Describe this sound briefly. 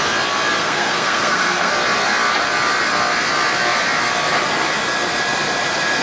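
Steady, loud machinery noise of a fiber cement board sanding and edging line running, with sanding machines, dust extraction and belt-driven roller conveyors all going at once.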